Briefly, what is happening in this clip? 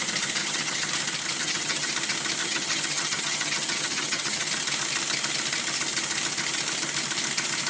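Five Stuart model steam engines running together on compressed air: a fast, even clatter of exhaust beats over a steady hiss of escaping air.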